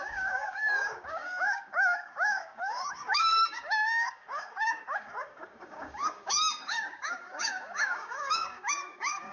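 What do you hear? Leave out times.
A litter of 18-day-old Hungarian vizsla puppies whining, squeaking and yipping, many short high calls overlapping one another.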